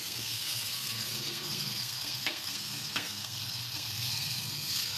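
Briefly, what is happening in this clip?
Chopped tomatoes and masala sizzling in oil in a metal kadhai, stirred with a metal spoon that scrapes and knocks against the pan now and then.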